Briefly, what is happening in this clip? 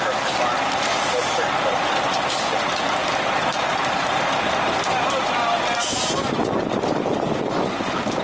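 Fire engine's diesel engine running as the truck pulls in close.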